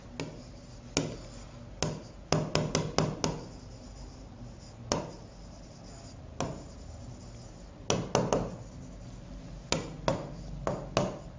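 Marker pen squeaking and scraping on a whiteboard as words are handwritten, in short clusters of quick strokes separated by brief pauses.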